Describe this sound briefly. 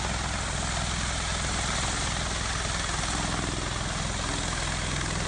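Bell Boeing MV-22 Osprey tiltrotor hovering close by in helicopter mode: its two big proprotors and turboshaft engines make a loud, steady, deep rotor beat and rumble.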